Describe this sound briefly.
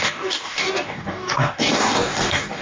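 Close-miked eating: a man chewing and slurping spoonfuls of rice in broth with frozen tofu and chilies, with many small wet mouth clicks and a few louder slurps. A metal spoon scrapes and clinks against the ceramic bowl.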